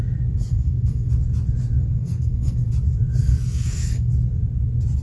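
Pencil scratching on paper: a series of short strokes, then one longer stroke at about three and a half seconds as a line is drawn across the page. A steady low hum sits beneath.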